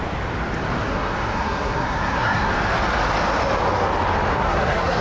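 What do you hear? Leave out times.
A passing vehicle.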